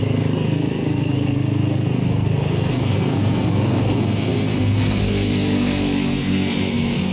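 An engine running steadily, a continuous low hum with a slight wavering in pitch, with added hiss from about four and a half seconds in.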